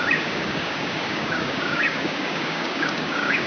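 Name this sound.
creek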